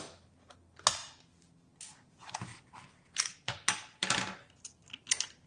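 Sharp plastic clicks and knocks, about a dozen at irregular intervals, from a plasma cutter torch's handle being unscrewed with a screwdriver and its two shell halves pried apart.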